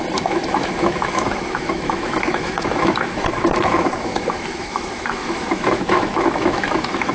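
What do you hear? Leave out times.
Krups 985 combination coffee and espresso machine brewing, its heater gurgling and sputtering with a steady hiss and many irregular small pops as hot water is pushed through.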